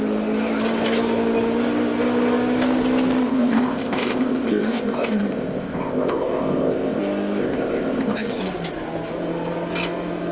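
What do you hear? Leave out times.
Mitsubishi Mirage (CJ4A) rally car's engine heard from inside the cabin at full stage pace, its revs climbing through each gear and dropping sharply at shifts and braking, several times over.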